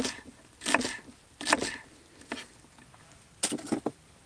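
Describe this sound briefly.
Kitchen knife chopping a shallot on a wooden cutting board.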